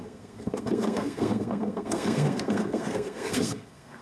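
Hands rubbing and scraping on the plastic door panel and wiring connector inside a car door, with small irregular clicks, while working the connector's tab loose.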